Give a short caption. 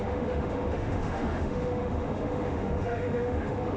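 Interior of a 2015 Nova Bus LFS city bus under way: steady drone of the drivetrain and road noise, with a constant whine running through it.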